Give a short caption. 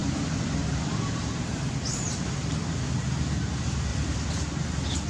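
Steady low rumble of road traffic or a running vehicle engine.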